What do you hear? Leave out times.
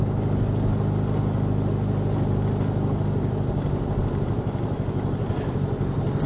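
Honda Goldwing motorcycle engine running at a steady cruise, with road and wind noise.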